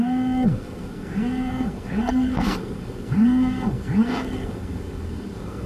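Mobile phone vibrating on a hard surface in pairs of buzzes, each pair about two seconds apart; every buzz rises in pitch as it starts and drops as it stops. It signals an incoming call. There is a single sharp click about two and a half seconds in.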